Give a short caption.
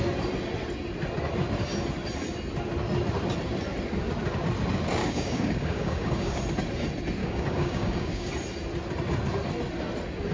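Empty tank cars of a freight train rolling past at close range: a steady rumble of steel wheels with repeated clicks over the rail joints and a faint, steady wheel squeal.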